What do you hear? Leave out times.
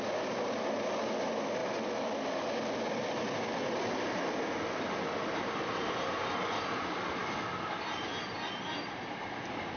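Hankyu electric train running through the station at speed without stopping.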